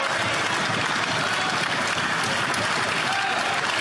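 A roomful of seated parliamentarians applauding, with voices mixed in.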